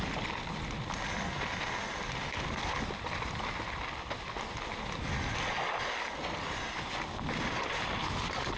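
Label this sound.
mountain bike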